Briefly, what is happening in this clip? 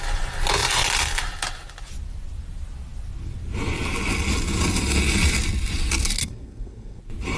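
A knife slicing through a packed block of kinetic sand: a grainy scraping, repeated in about eight separate strokes with short pauses between them.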